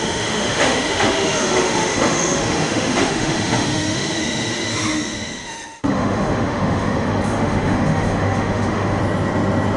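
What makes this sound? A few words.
train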